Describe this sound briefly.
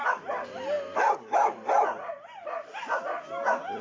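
A dog whining in wavering, rising and falling cries, broken by short sharp yips.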